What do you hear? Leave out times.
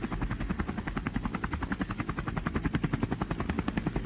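Robinson R44 Clipper II helicopter in flight, heard from inside the cabin: a steady, rapid rotor chop over the drone of its piston engine.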